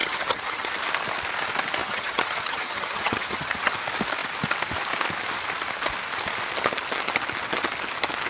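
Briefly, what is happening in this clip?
Heavy rain falling steadily: a dense hiss full of sharp individual drop strikes, loud enough to drown out speech.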